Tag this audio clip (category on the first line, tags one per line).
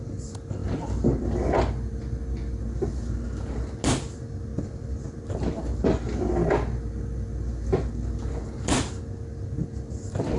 Sound effects > Objects / House appliances
refrigerator
close
door
foley
fridge
Phone-recording
open